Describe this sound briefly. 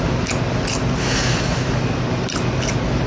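A person chewing a mouthful of aged raw fish (sashimi), with scattered small clicks and taps, over a steady low room hum.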